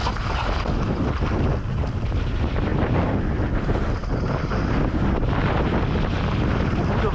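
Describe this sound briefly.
Steady wind buffeting the microphone over the rumble of knobby tyres on loose gravel and rock, with the constant clatter and rattle of a downhill mountain bike (a Pivot Phoenix carbon) bouncing over rough ground at speed.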